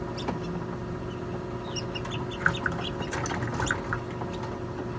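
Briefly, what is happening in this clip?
Newly hatched chicks peeping in the incubator, short high peeps coming in clusters several times, over the steady hum of the incubator.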